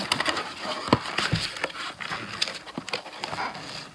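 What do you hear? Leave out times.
Gloved hands handling and opening a paperboard retail box holding two plastic bottles: continuous rustling and scraping of cardboard and nitrile glove, with many sharp clicks and taps and the tearing of a glued flap.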